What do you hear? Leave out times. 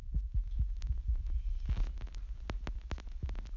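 Oil heating in a pan on the stove.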